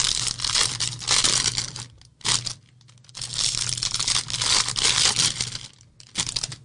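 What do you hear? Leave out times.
Foil wrappers of baseball card packs being torn open and crinkled.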